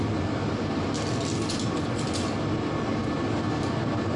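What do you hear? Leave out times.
Cheese being grated, heard as short runs of scraping strokes over a steady background hum.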